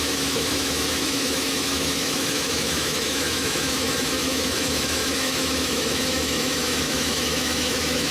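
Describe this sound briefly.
Scheppach MSB1100 portable metal band saw running steadily, its blade cutting into a 40 mm square metal tube with 3 mm walls as the saw head is lowered.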